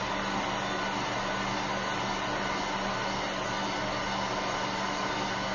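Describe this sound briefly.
Handheld electric heat gun blowing hot air to dry wet watercolor paint.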